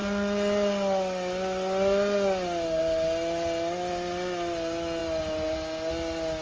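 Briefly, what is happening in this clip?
Two-stroke chainsaw running hard while cutting wood, its pitch rising and falling under load.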